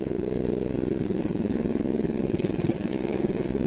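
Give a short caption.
Motorcycle engine running at low road speed on a rough dirt track, its note wavering up and down with the throttle, with a few knocks as it rides over bumps.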